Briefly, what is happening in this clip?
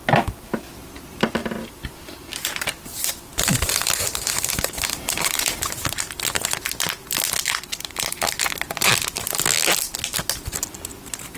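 Topps Chrome baseball card pack wrapper being torn open by hand, crinkling and tearing.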